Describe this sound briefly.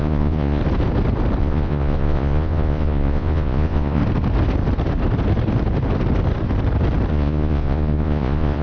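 Small biplane's piston engine and propeller running steadily while the plane taxis, heard from beside the open cockpit.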